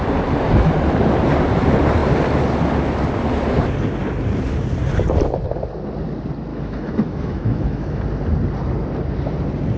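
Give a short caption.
Wind buffeting the microphone over the steady wash of waves against the shore.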